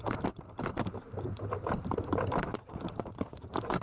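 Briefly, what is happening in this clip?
A fishing kayak and its load of gear rattling and knocking as it is wheeled on a cart over pavement, with a low rolling rumble.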